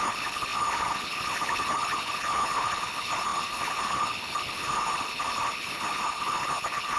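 Loud, steady rush of strong storm wind and choppy water as a small Sunfish sailboat runs before the wind, with a constant high whine running through it.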